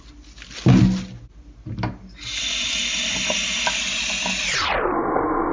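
Husk-on ears of corn set down in a stainless steel kitchen sink with a loud thud about a second in and a softer knock a second later, then a faucet runs steadily, water splashing over the corn in the sink.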